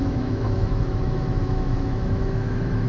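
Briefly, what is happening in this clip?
Volvo tracked excavator's diesel engine and hydraulics working under load, heard from inside the cab as the bucket digs and the boom slews. A steady low rumble runs with a few held tones that shift in pitch as the load changes.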